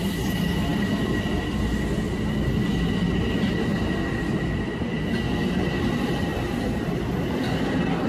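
A Metro-North electric commuter train running past the platform: a steady, loud rumble of wheels on rail with a steady high whine above it. It begins to fade near the end as the last cars go by.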